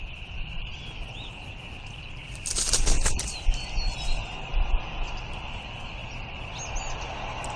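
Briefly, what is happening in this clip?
Outdoor woodland ambience: small birds chirping here and there over a steady high hiss.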